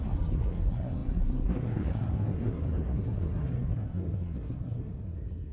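Deep, steady rumbling noise from a produced audio soundscape, fading out over the last couple of seconds.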